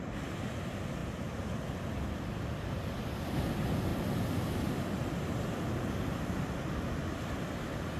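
Surf breaking on a rocky shoreline, a steady wash of waves mixed with wind buffeting the microphone, swelling a little near the middle.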